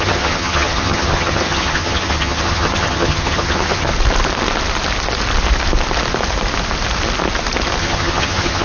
two trees, piramida - creaking trees
rain, drops on leaves and umbrella ... and few tree creaks